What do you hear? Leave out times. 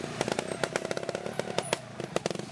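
Trials motorcycle engine running at low speed, its pitch rising and falling with the throttle, with many sharp pops and crackles.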